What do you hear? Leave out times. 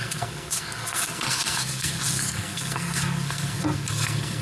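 Square origami paper being folded and creased by hand: soft rustling and crinkling with a few sharp clicks.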